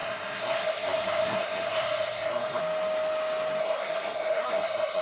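A faint steady electrical hum, one constant mid-pitched tone over a low hiss: background room tone with no tool running.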